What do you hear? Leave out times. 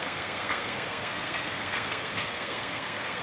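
Steady rain falling, an even hiss with a few faint taps here and there.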